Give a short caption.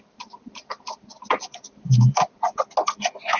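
Paper and cardstock being handled on a craft table: faint crackling and small clicks.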